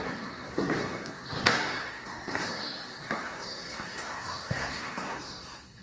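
Footsteps of a person walking on a hard floor, a step a little under every second at an even pace.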